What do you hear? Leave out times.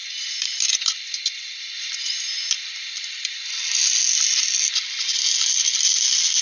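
Small sharp clicks and light crackling of eggshell as a toddler picks the shell off a hard-boiled egg.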